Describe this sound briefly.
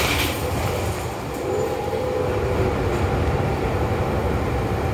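Cabin noise of a New Flyer XD40 diesel city bus underway: a steady low engine and drivetrain rumble.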